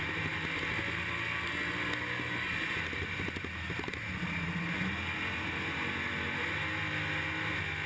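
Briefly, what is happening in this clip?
IMCA stock car's V8 engine running hard at racing speed, heard from inside the cockpit.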